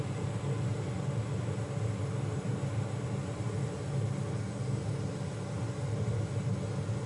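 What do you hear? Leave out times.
A steady low hum with an even rushing noise, unchanging throughout, with no distinct knocks or clicks.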